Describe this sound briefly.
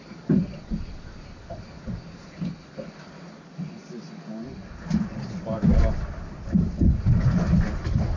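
Wind and water noise aboard a small fishing boat drifting at sea.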